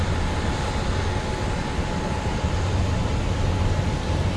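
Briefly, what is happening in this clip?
Large cruise ship Marina passing close by under way: a steady low rumble with a faint steady hum above it.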